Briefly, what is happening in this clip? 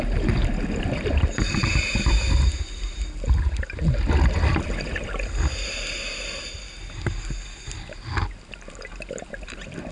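Underwater noise from a diver.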